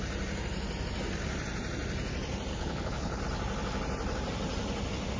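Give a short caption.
Heavy diesel engines running steadily, a deep constant hum.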